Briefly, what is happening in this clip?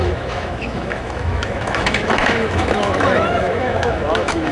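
Skateboard on a hard indoor floor: wheels rolling and several sharp clacks of the board popping and landing.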